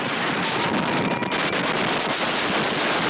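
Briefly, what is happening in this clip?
Roller coaster train running at speed, a loud rushing rumble with wind buffeting the microphone, and faint high screams from riders now and then.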